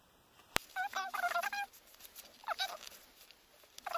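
A bird's rapid warbling calls in two bouts, a longer one about a second in and a short one near the three-second mark, after a single sharp click.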